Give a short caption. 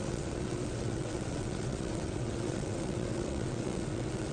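Steady rush of falling water from a water-drop installation, with a constant machine hum holding one steady tone underneath.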